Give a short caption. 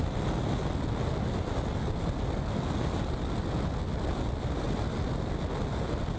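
Steady road noise inside a moving car's cabin: the low rumble of the car with tyres running on a wet road.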